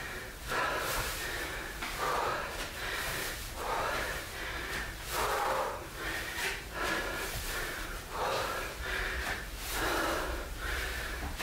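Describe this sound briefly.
A man breathing hard from exertion while doing lunges.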